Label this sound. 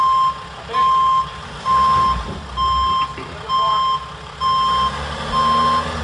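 reversing alarm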